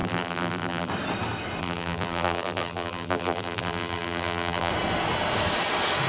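Expedition Everest roller coaster train climbing the lift hill, with a steady rattling clatter of the cars on the track.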